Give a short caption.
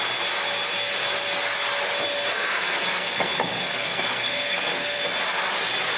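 Vacuum cleaner running steadily, a loud even rush of air with a constant motor whine, picking up a mess on the floor.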